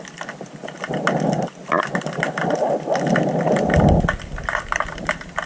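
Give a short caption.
Underwater audio from a submerged action camera: a constant crackle of small clicks.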